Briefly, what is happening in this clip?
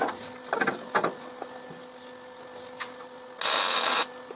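A few knocks as a steel stack is set in place.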